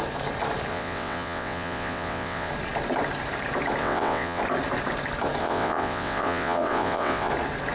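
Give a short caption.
Thick fish-head and lentil curry simmering in a frying pan while a wooden spatula stirs it.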